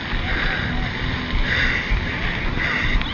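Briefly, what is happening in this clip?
Muffled sounds of a person running on a dirt trail, picked up by a chest-mounted GoPro inside its waterproof housing.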